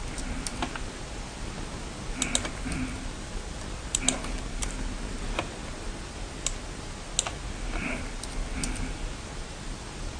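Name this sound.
mouse and keyboard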